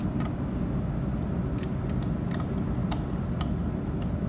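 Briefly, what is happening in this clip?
A steady low hum of running equipment, with scattered small metallic clicks and taps as a hex key works the adjustment screws of a laser's spring-loaded mirror mounts.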